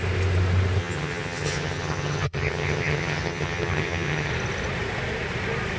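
Mallard ducks calling softly among a resting brood, over a steady low rumble of background noise. The sound drops out for an instant about halfway through.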